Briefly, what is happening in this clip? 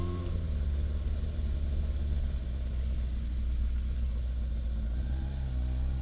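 Kawasaki Zephyr 750's air-cooled inline-four engine running as the motorcycle rides at low speed through traffic, over a steady low wind rumble.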